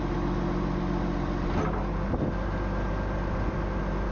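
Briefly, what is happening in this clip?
John Deere 710D backhoe's diesel engine running steadily while the freshly resealed hoe cylinders are worked, with a few short knocks from the boom.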